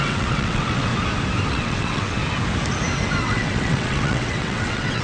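Steady low rush of sea surf with faint bird calls over it, short and bending in pitch, a few of them near the end.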